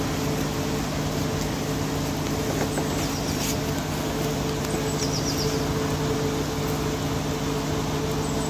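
A steady low mechanical hum with a few short, high chirps now and then.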